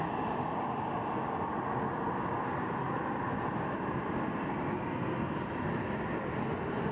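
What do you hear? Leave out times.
AV-8B Harrier II's Rolls-Royce Pegasus vectored-thrust turbofan holding the jet in a hover: a steady, loud jet noise with a faint high whine over it.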